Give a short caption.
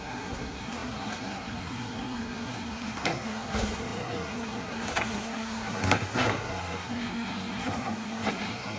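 Mack LEU garbage truck's engine idling.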